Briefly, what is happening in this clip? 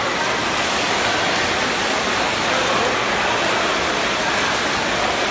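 Steady wash of splashing water from several swimmers racing in an indoor pool.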